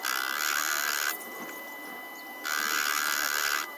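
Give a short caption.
Proxxon PD 250 mini lathe turning steel rebar with a carbide insert tool.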